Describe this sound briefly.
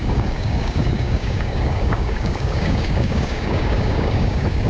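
Steady wind rush on the camera microphone mixed with the rumble and rattle of a mountain bike rolling fast over rough trail.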